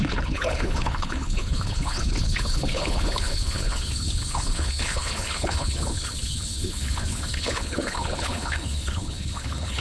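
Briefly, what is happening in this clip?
Kayak paddling: scattered drips, splashes and small knocks of paddle strokes and water lapping against the plastic hull, over a steady low rumble. A steady high-pitched insect drone runs behind.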